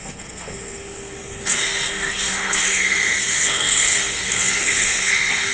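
Surgical suction hissing steadily, switching on suddenly about one and a half seconds in. Beneath it runs a steady low hum from the implant motor turning the handpiece as the implant is driven in.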